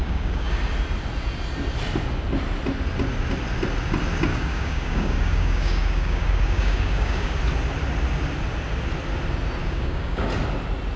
Ulm, Deutschland - Construction Site "Sparkasse"
The Construction Site of the new and really huge "Sparkasse" (Bank) Building is a mess of really nice Working activities